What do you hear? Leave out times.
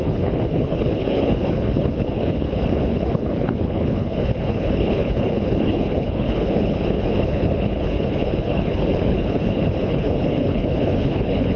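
Honda Foreman 500 ATV's single-cylinder four-stroke engine running at steady cruising speed, its note shifting slightly now and then, under a steady rush of wind and tyre noise on a gravel track.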